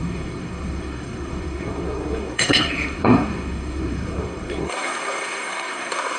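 Two sharp clinks of a table knife against a dish about two and a half seconds in, over a steady low hum; the low hum cuts off abruptly near the end, leaving a lighter, hissier background.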